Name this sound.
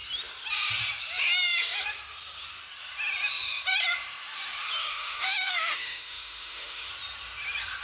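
cockatoo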